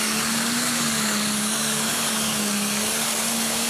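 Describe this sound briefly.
Pro Stock pulling tractor's turbocharged diesel engine running flat out under load down the track.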